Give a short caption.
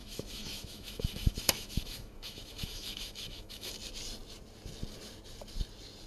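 A detailing brush scrubbing the rubber weather strip and window channel of a car door, wet with all-purpose cleaner: a steady, rapid brushing and rubbing sound.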